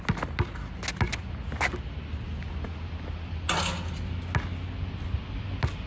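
Basketball bouncing on an outdoor asphalt court: about four sharp dribbles in the first two seconds. A short rattle follows just before the middle, as the shot reaches the hoop. Two more single bounces come later.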